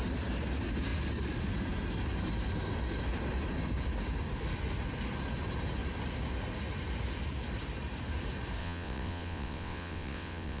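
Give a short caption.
Freight train of tank cars rolling past: a steady low rumble of steel wheels on the rails, with faint steady high tones above it.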